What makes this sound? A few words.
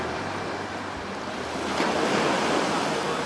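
sea waves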